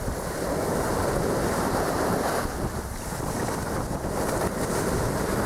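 Surf washing up over a sandy shoreline, with wind buffeting the microphone.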